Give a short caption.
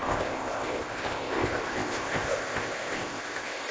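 Pre-war Lionel M10000 O-gauge tinplate streamline toy train running steadily on its track.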